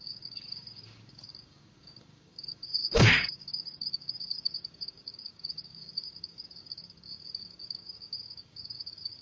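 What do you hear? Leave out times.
High-pitched insect chirring, steady with a fluttering pulse.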